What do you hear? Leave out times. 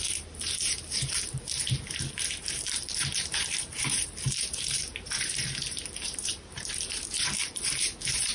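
Wooden spoon stirring and mashing a thick, oily nut paste in a ceramic bowl.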